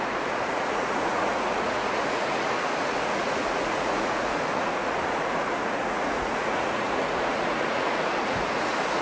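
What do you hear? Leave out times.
North Sea surf breaking and washing onto a sandy beach in a steady rush.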